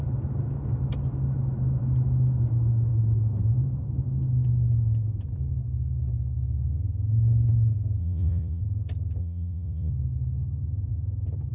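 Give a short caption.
Car engine running at low speed, heard from inside the cabin as a loud, low hum.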